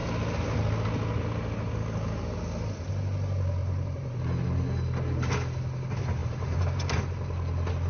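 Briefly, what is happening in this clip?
JCB 3DX backhoe loader's diesel engine running under working load, its speed stepping up and down several times as the machine digs.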